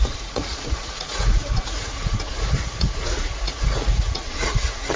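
Spatula scraping and stirring thick masala in a kadhai, with irregular scrapes and clicks against the pan over the sizzle of the frying masala.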